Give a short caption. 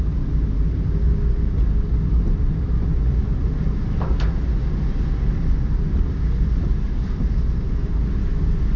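Car driving slowly on wet city streets, heard from inside the cabin.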